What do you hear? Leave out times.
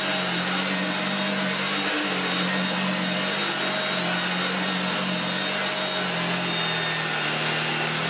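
Early plastic-hooded Hoover Junior 1436 upright vacuum cleaner running steadily.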